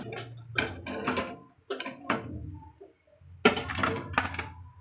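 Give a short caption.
Battered chicken pieces sizzling as they deep-fry in hot oil in a pan.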